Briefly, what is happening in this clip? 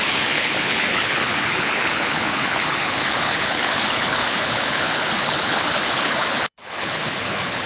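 Steady rush of river water running through stone-walled watercress terraces and spilling over rocks in a small waterfall.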